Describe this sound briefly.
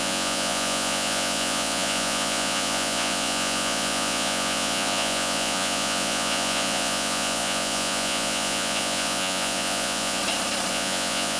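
1993 Craftsman 30-gallon, 5 HP, 240 V air compressor running steadily, its electric motor and pump filling the tank.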